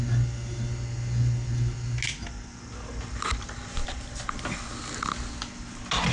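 Weller soldering gun's transformer humming steadily while its trigger is held, cutting off with a click about two seconds in. Then come a few light clicks and knocks as the gun is handled.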